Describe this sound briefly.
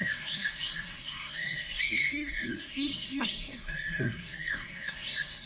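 Tropical riverside birds calling: many quick, repeated arched whistled notes go on throughout. A low call of four or five quick hoots recurs several times, and a few light knocks come now and then.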